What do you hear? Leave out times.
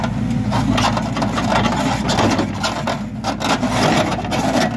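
Hidromek backhoe loader's diesel engine running steadily while it works fill material, with frequent irregular knocks and clatter from the bucket and earth.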